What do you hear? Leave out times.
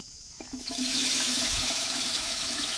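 Sliced onions hitting hot oil in a large aluminium pot, sizzling loudly as they fry.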